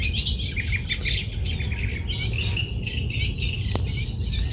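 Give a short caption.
Birds chirping and singing over a steady low background rumble.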